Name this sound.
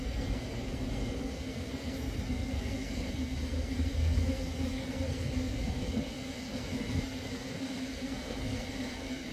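freight train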